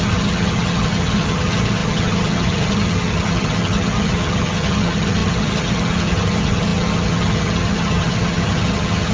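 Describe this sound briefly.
Engine powering a circle sawmill running steadily at idle, a constant low hum with no log being cut.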